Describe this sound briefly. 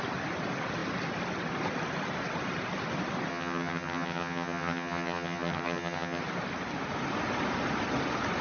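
Tanew River water rushing over shallow riffles and small rock cascades.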